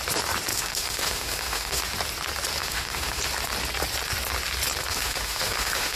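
Rain falling, with many irregular raindrop ticks close by over a soft steady patter.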